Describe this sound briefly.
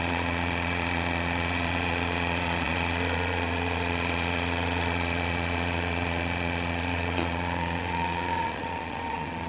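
Hitachi Zaxis 48U mini excavator's Yanmar 4TNV88 four-cylinder diesel running steadily while its hydraulics dig and swing, during a test under load after a control-valve repair. A steady drone with a thin high tone over it grows heavier in two long spells as the arm works, with a few sharp knocks.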